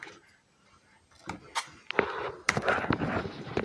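Handling noise from the phone that is recording: rustling and rubbing with scattered sharp clicks and taps as it is gripped and moved. The first second and a half is nearly quiet; the clicks begin about halfway in and the rustling grows loudest in the last second or so.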